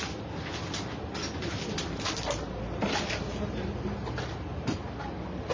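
A handful of light, sharp knocks and clicks from handling at the display cabinets, the sharpest about two and a half seconds in and another about four and a half seconds in, over a steady low room hum.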